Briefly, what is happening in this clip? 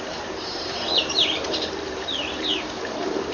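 Birds chirping.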